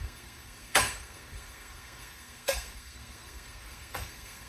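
A metal spoon clinks against a stainless steel skillet three times while stirring apples cooking in butter. The first clink, about a second in, is the loudest.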